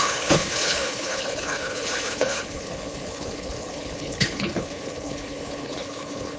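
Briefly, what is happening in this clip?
Tomato purée sizzling as it fries in oil in a stainless steel pot, being cooked down until its water dries off.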